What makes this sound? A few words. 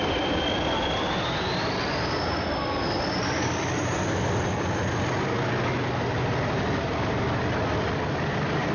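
diesel locomotive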